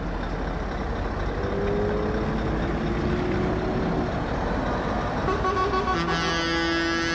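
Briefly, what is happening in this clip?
Scania truck engine running at low speed as the tractor unit rolls past.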